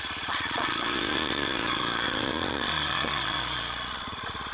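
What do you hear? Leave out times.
125 cc trail motorcycle engine under way, revving up and dropping back in pitch several times as the bike pulls off and rides on.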